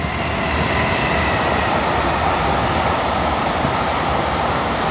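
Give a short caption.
Freight train passing at speed on the main line.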